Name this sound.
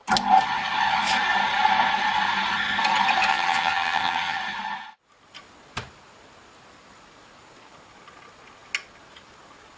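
drill press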